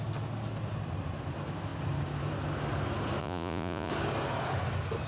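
Street traffic running steadily, a little louder around three and a half to four and a half seconds in.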